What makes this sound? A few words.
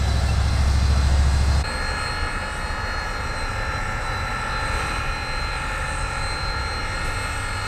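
steam locomotive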